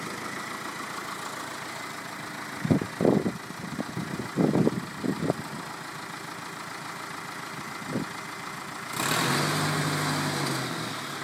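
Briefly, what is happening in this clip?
Land Rover 300Tdi four-cylinder turbo-diesel, swapped into a Massey Ferguson 35 tractor, running at idle.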